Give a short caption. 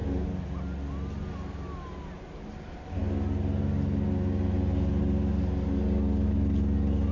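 A steady droning hum made of several pitches.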